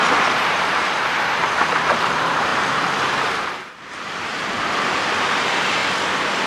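City road traffic: a steady wash of passing cars and motorbikes. It dips briefly about three and a half seconds in and then carries on as before.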